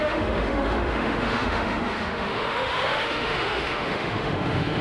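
Jet aircraft flying past, a loud, steady rushing engine noise.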